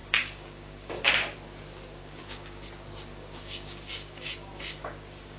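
Pool balls knocking together on the table, the loudest knock near one and a half seconds in, followed by a run of lighter clicks and taps.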